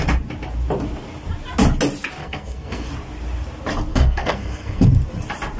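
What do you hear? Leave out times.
Irregular metallic clanks and knocks of hand tools against the boat's transmission as it is being unbolted for removal.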